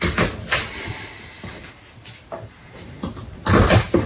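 Kitchen knife cutting rhubarb stalks into half-inch pieces on a wooden cutting board. The blade knocks on the board three times in the first second, taps faintly in between, and knocks twice more, louder, near the end.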